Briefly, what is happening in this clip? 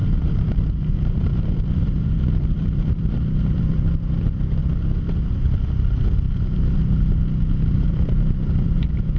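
2013 Harley-Davidson V-Rod Muscle's liquid-cooled V-twin engine running steadily at road speed, heard from the saddle.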